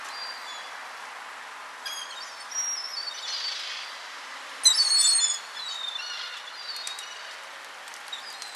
Olivais Sul, Lisboa, Portugal - Urban Seaguls - Urban Seaguls
Seaguls in urban enviroment. Recorded with AB omni primo 172 capsules and a SD mixpre6.
25 December